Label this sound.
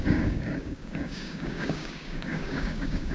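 footsteps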